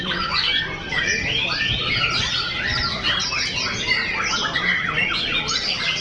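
Several white-rumped shamas (murai batu) singing at once: a dense, unbroken tangle of fast whistles and chirps.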